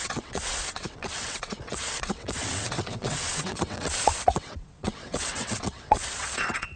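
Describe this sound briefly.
Air pump inflating a rubber inflatable figure through a hose.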